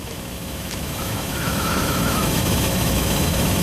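Low, rumbling background noise that swells steadily louder over a few seconds, with a faint wavering tone partway through.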